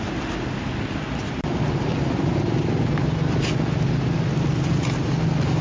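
A low, steady motor hum that grows louder about two seconds in, with a few faint clicks over it.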